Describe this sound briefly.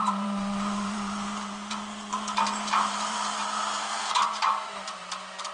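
Metal clanking and rattling of tie-down hardware as a pickup is secured at its front wheel on a flatbed tow truck.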